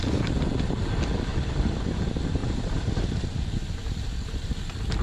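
Wind buffeting the microphone while riding a bicycle at speed, with a steady low rushing and rumble and a few light clicks.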